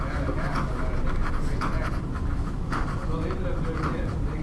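Marker pen writing on a sheet of paper: faint, quick scratching strokes, under faint background voices.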